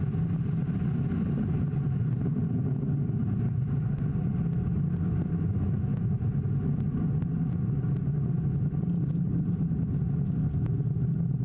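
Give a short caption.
Vega rocket's P80 solid-fuel first-stage motor firing at liftoff and climbing away.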